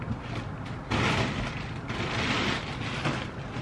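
Clear plastic bag rustling and crinkling as skeins of yarn are pulled out of it, in two spells, one about a second in and one around two and a half seconds.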